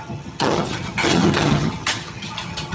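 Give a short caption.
Knocks and clatter of kitchen doors and grocery items being handled as groceries are put away in a fridge and cabinets.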